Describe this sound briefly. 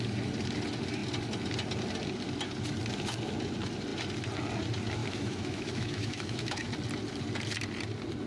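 Sugarcane crushing machine running steadily with a low mechanical hum, with a dense crackling and snapping as cane stalks are crushed between its rollers to press out the juice.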